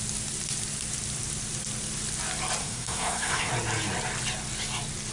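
Heavy cream sizzling as it is poured into a hot nonstick pan of butter and pollock roe, stirred in with a wooden spoon, with a few sharp clicks of the spoon. A low steady hum runs underneath.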